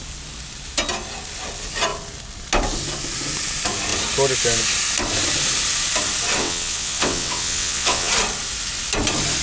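Ground-beef burger patties sizzling on a hot gas grill, a steady hiss that gets louder about two and a half seconds in, broken by scattered sharp pops of spitting fat.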